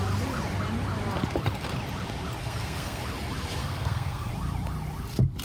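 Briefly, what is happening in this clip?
Ambulance siren sounding its 'Scorpion' tone: a fast-repeating pattern of short warbling chirps over a steady low rumble.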